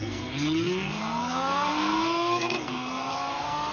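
BMW 335i's twin-turbo inline-six accelerating hard under full throttle, heard from inside the cabin. The engine note climbs, drops at an upshift about two and a half seconds in, then climbs again.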